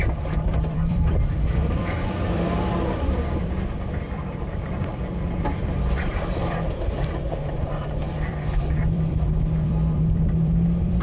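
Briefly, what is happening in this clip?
2008 Jeep Wrangler Unlimited's 3.8-litre V6 and drivetrain running at low speed over a rough dirt trail, heard close up from underneath the body.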